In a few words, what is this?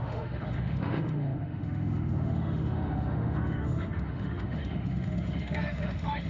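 motorcycle engine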